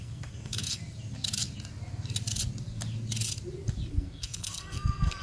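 Small knife slicing through a raw red onion held in the hand: a series of short, crisp cuts at irregular intervals, about one or two a second. Faint bird chirps near the end.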